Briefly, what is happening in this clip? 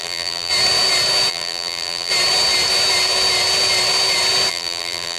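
Battery-powered grease gun running as it pumps grease into a truck's fifth-wheel coupling, to test whether the grease fitting is unclogged. It gives two short bursts.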